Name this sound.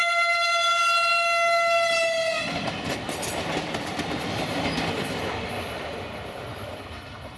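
train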